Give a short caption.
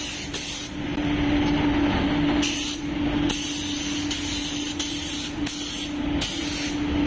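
Compressed-air paint spray gun hissing as it sprays base coat at about 1.5 bar in repeated passes, the trigger let off for short moments between them and the hiss swelling louder a few times. A steady low hum runs underneath.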